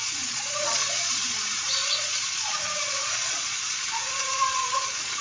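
A cat meowing over and over, a string of drawn-out calls that fall in pitch.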